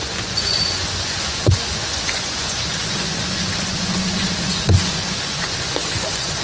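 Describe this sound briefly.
Steady rainfall, a constant even hiss.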